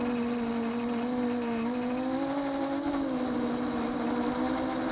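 Quadcopter's four DYS 1806 brushless motors and 6x4.5 propellers whining steadily in flight, heard close up from on board. The pitch rises a little about two seconds in and eases back down about a second later as the throttle changes.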